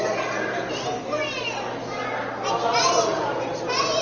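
Several children's voices chattering together, with high-pitched calls gliding up and down about a second in and again about three seconds in.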